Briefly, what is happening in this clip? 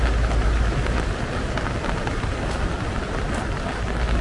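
Steady rushing of a swollen creek in flood, its fast, muddy water carrying branches and debris, with a low rumble underneath.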